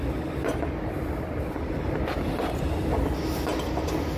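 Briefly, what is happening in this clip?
Scattered light clicks and clanks of an ignition coil and metal hand tools being handled on a car's plastic engine-bay cowl, over a steady low rumble.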